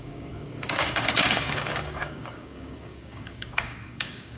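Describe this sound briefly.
Hard plastic clicks and knocks from a Playmobil toy dump truck's tipper body and cab being lifted, fitted and pressed back into place by hand. The clicks are scattered, with a handful of sharper, louder knocks among them.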